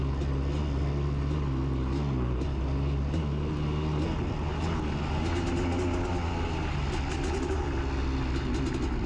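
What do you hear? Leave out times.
Honda CR500 two-stroke single-cylinder motocross engine running hard close to the microphone, its pitch rising and falling as the throttle is worked over the ride.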